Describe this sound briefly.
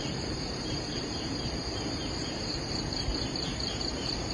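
Insects calling.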